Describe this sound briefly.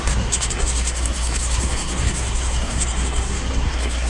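Colored pencil scratching back and forth on sketchbook paper in many quick short strokes while shading in an area, over a steady low hum.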